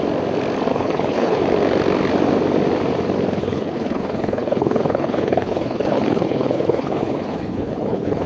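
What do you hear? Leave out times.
CH-53E Super Stallion heavy-lift helicopter hovering and lifting a slung load: steady rotor and turbine noise that swells and eases a little.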